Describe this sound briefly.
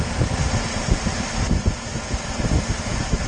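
UAZ Patriot's electric radiator cooling fan running steadily. It has been switched on by its coolant temperature switch, which cuts in at 87 °C, as the coolant reached that temperature.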